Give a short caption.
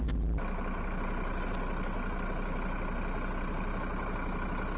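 Flatbed tow truck's engine idling steadily.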